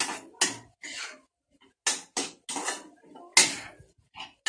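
A ladle scraping and knocking against a pan in about ten quick strokes with short pauses, as eggs with onion and tomato are stirred and broken up to scramble them.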